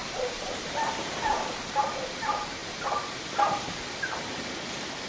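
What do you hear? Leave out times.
A scent hound baying at a distance, giving tongue on a hare's trail.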